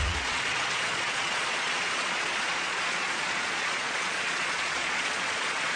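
A band's last chord cuts off less than half a second in, followed by a large audience applauding steadily.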